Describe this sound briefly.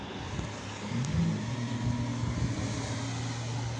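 Motorboat engine running at a steady pitch, with wind and rushing water.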